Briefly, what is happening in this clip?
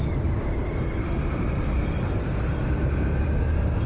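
Motorcycle ride through street traffic: steady engine and road rumble with wind on the helmet camera's microphone.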